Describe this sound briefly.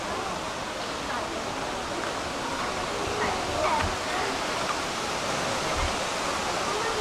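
Steady rushing of a large indoor waterfall.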